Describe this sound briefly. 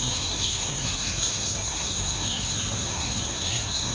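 A steady, dense chorus of high-pitched chirps and trills.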